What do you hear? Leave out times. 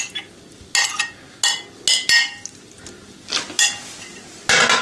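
A spoon clinking and scraping against white ceramic plates as fried vegetables are scooped from one plate into a serving dish. There are scattered sharp taps.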